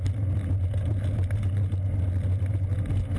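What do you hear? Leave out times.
Steady, loud low rumble of wind and road vibration picked up by a seat-post-mounted GoPro Hero 2 in its housing on a moving bicycle.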